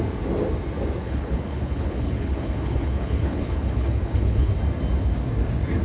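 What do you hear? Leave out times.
Passenger train moving at a station platform, a steady low rumble.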